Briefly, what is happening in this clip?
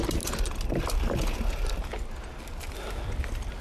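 Mountain bike riding over a rough trail of roots and rocks: wind rumble on the microphone and tyres on the dirt, with scattered clicks and rattles from the bike.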